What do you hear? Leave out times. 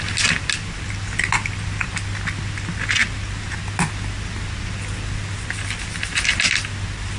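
A cat crunching dry kibble from a plastic bowl.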